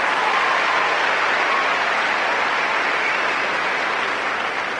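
Tennis crowd applauding the end of a game, the clapping slowly dying down near the end.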